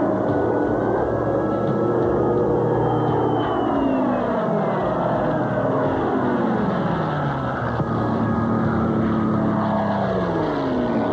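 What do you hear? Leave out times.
Propeller-driven World War Two fighters, a Vought F4U Corsair among them, making low passes. The engine drone drops in pitch as each aircraft goes by, several times over.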